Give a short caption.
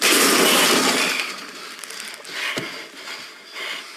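A man slammed hard against a wall.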